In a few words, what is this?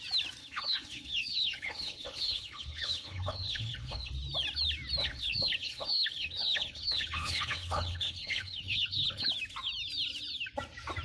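chicken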